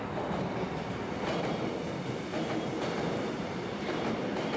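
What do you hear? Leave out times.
Korail electric commuter train passing close by.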